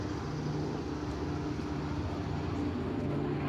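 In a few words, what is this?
engine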